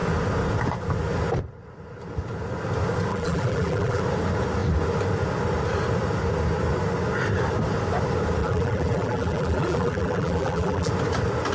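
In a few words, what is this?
car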